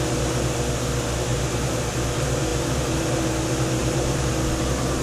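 Steady hum and hiss of aquarium equipment running, with a constant low drone underneath.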